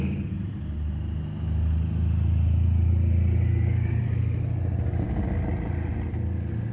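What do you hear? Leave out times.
Exhaust of a 2012 Mercedes E63 AMG's tuned twin-turbo V8, fitted with downpipes and a custom X-pipe, running loud with the revs rising and falling.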